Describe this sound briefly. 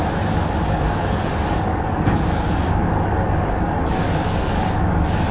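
Spray-booth ventilation fans running with a steady loud drone.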